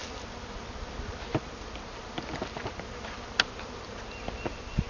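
Honeybees from a swarm buzzing steadily around an open hive, with a few light knocks from wooden hive parts being handled.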